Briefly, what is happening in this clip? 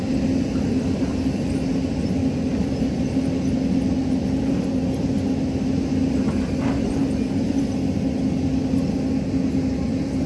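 Hyundai crawler excavator's diesel engine running steadily under digging load, with a steady low hum. A few faint knocks of soil and stones against the bucket come through now and then.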